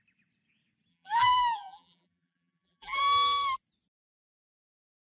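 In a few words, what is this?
raccoon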